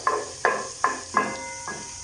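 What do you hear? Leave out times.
Chopped garlic sizzling faintly in oil in a nonstick frying pan.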